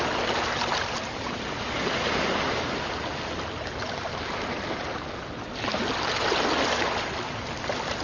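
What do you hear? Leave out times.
Small sea waves washing against a rocky shore.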